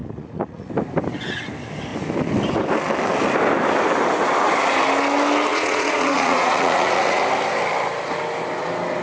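Two drag cars, a Mitsubishi Lancer Evolution X with its turbocharged four-cylinder on E85 and a Ford Mustang, revving at the starting line. About three seconds in they launch and run at full throttle, engine pitch rising through the gears as they pull away down the quarter mile.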